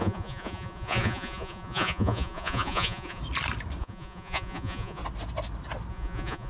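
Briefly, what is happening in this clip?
Hands pressing and pulling thick slime: scattered soft sticky squelches and small wet pops.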